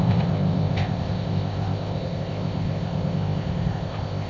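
Steady hum of running air-conditioning machinery with a constant low tone, a faint click about a second in and a brief hiss near the end.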